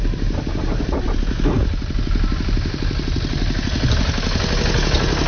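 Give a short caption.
Two-wheel walking tractor's single-cylinder diesel engine chugging steadily while pulling a loaded trailer over a rough dirt track, with occasional knocks and rattles from the trailer.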